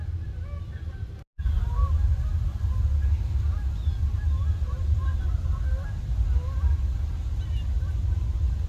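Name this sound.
goose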